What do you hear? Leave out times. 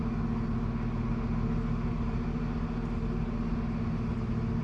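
Diesel Tilt Train's diesel engines idling steadily while the train stands in a passing siding, a constant hum of several low pitched tones.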